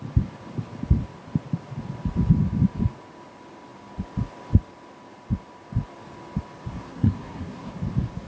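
Irregular low thumps and rumbles, about a dozen of them, of handling noise on a microphone lying on the altar as hands rest on it and move, with a faint steady tone underneath.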